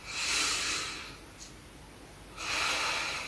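A woman breathing slowly and deeply in a breathwork exercise: two faint, airy breaths about two seconds apart, each swelling and fading over about a second.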